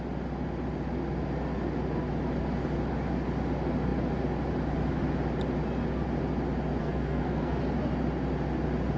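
Diesel train engines rumbling steadily, a low hum with a broad rumble over it that grows a little louder as a KAI diesel-electric locomotive approaches.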